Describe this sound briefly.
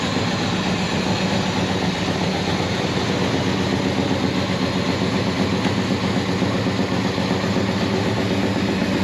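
A Plymouth Fury III's stroked 383 big-block V8 running steadily at idle as the car is moved slowly out of the garage onto the driveway.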